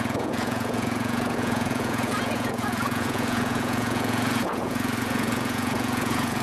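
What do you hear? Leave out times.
Motorcycle tricycle's small engine running steadily under way, with air rushing past.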